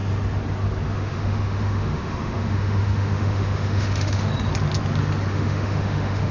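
A steady low hum, with a few sharp clicks and a short high-pitched beep about three and a half seconds in.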